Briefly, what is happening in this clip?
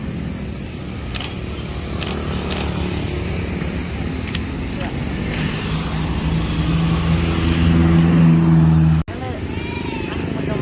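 Road traffic: motor scooters and cars passing close by, their engine hum swelling and fading as they go past.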